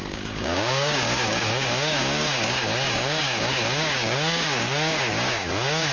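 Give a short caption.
Two-stroke chainsaw cutting through a poplar trunk.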